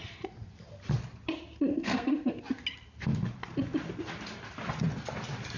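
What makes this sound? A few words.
baby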